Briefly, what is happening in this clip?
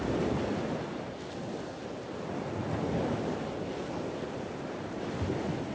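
Heavy ocean surf and wind with wind buffeting the microphone.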